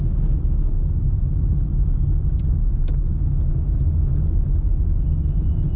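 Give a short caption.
A car driving in city traffic: a steady low rumble of engine and road noise, with scattered sharp clicks and a few short high tones.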